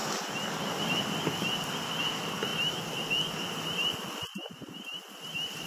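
A chorus of frogs calling faintly: short rising chirps at one high pitch, repeating several times a second, over a steady hiss.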